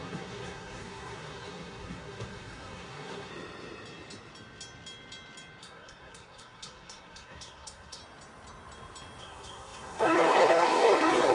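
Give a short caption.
A passing train rumbles and fades.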